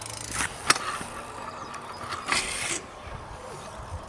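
BMX bike riding on concrete skatepark ramps: a sharp knock about a second in, then a short loud rush of tyres rolling on concrete that cuts off about two-thirds of the way through, followed by quieter moments as the bike is in the air.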